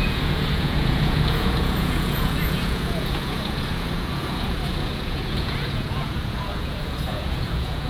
Ln., Zhongzheng Rd., Yuanlin City - Walking on the road
Walk through the market, Traffic sound, Selling voice
Changhua County, Taiwan, January 2017